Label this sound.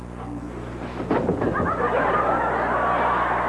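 audience laughter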